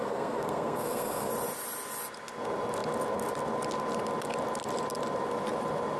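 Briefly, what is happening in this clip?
Light clicks and scrapes of 3D-printed plastic robot parts being handled and fitted together by hand, over a steady background hiss with a faint steady whine.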